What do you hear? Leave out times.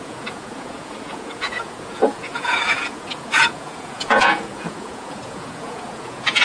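Aluminium fence parts of a Makita 2704 table saw being handled on its metal table: scattered light scrapes, rubs and clicks of metal on metal.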